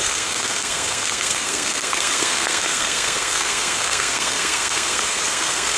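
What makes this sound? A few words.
rain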